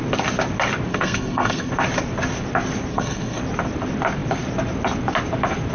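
Wet plaster of Paris being scraped out of a plastic mixing container: a run of short, irregular scraping clicks, two or three a second.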